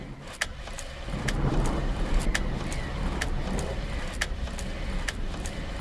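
Low rumbling ambient drone swelling in about a second in, with sharp crackle-like clicks roughly once a second: the opening of the outro sound bed.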